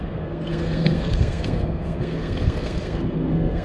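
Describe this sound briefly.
Water sloshing and wind buffeting around a camera at the waterline.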